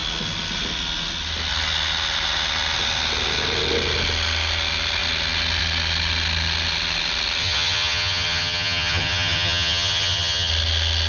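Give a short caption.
Small machine polisher running with its pad on painted engine-bay sheet metal, a steady motor hum and whir.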